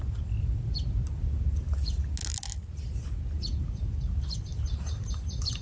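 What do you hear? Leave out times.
Outdoor ambience: a steady low wind rumble on the microphone.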